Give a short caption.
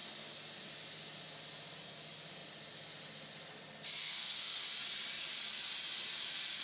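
Plasma cutting torch on a portable CNC cutting machine cutting steel plate.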